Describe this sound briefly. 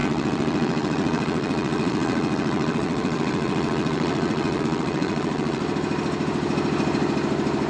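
A sawmill's engine running steadily.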